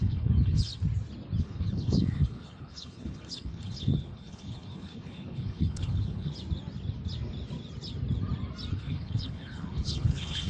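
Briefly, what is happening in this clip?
Many small birds chirping in quick, repeated short notes, over an uneven low rumble that comes and goes.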